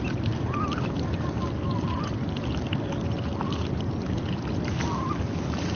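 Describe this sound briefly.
Mallard hen and ducklings dabbling for oat flakes at the water's surface: faint wet clicks and small splashes from their bills.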